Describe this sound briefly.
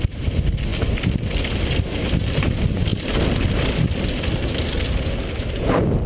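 A downhill mountain bike ridden fast on a dusty dirt trail: tyres crunching over dirt and gravel and the bike rattling, under heavy wind buffeting on the camera microphone. The noise is loud and constant, briefly easing a few times.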